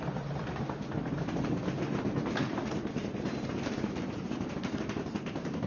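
Rapid, irregular rattling clatter of a hard-shell suitcase's wheels rolling over paving stones, over the steady hum of a tram waiting at the stop.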